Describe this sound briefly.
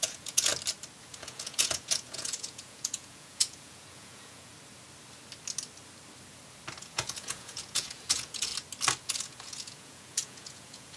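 Small Phillips-head precision screwdriver backing out the laptop cooling fan's three retaining screws: a run of light, irregular clicks and ticks.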